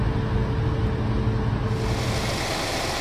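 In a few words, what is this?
engine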